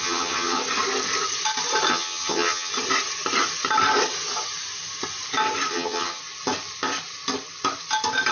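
Onion-tomato masala with spices sizzling steadily as it fries in a pressure cooker, while a slotted steel spoon stirs and scrapes it against the pot in repeated strokes, which come more often in the second half.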